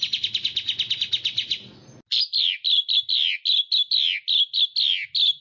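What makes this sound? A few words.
songbird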